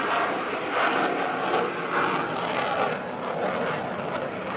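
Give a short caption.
A USAF Thunderbirds F-16 Fighting Falcon's jet engine at full power as the jet climbs away after takeoff. It makes a loud, rough, continuous jet roar that swells and eases.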